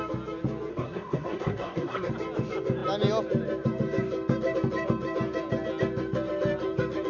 Malecón Maldonado, Iquitos, Peru - streetmusicians